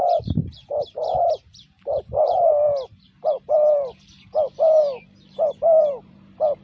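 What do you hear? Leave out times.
Spotted doves cooing.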